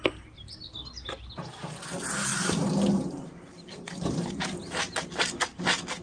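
A wet, soapy cellulose sponge squeezed and worked in the hand over a stainless steel sink, squelching and dripping, with quick squishes about four a second in the second half. Near the start a trigger spray bottle sprays onto the sponge with a sharp click.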